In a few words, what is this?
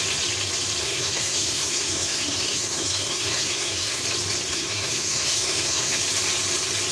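frying food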